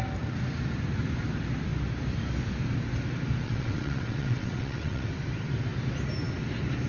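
Steady low rumble of a slowly moving train, heard from on board.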